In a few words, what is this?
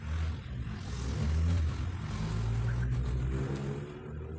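vehicle engine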